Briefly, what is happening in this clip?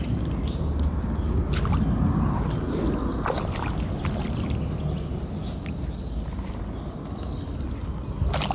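Feet in muddy white ankle socks squelching and sloshing in a shallow mud puddle, with a few separate wet steps spread through.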